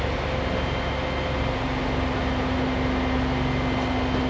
Lower East Side, New York, NY, USA - Early morning Stanton St
Early morning activity, 5am, Stanton St NYC.
13 April 2015, 05:00